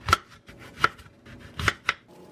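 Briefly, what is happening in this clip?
Kitchen knife cutting fruit and vegetables on a wooden chopping board.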